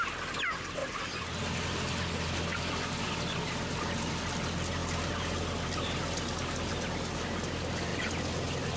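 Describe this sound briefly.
A flock of broiler chickens peeping.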